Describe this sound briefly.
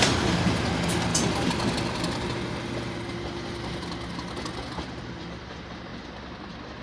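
Class 37 diesel locomotive 37402 running on its own, its English Electric V12 diesel engine loud as it passes close by.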